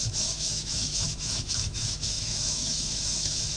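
Hands rubbing a sheet of watercolour paper pressed onto crumpled, inked aluminium foil, a scratchy, rustling rub. It comes in quick strokes about four a second, then turns to a smoother, steady rub about halfway through.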